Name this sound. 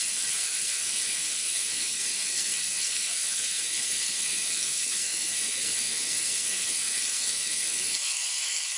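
file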